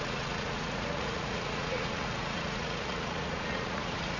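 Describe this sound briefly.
Fire engine running steadily at a fire scene, its engine and pump making a constant drone, with faint indistinct voices.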